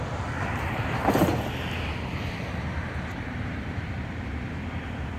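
Steady rumble of road traffic, with a brief louder swell about a second in.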